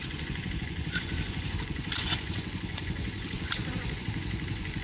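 Hand pruning shears snipping branches off a young mai (Ochna integerrima) shrub: two sharp snips about a second and a half apart, the first the louder, over a steady low rumble.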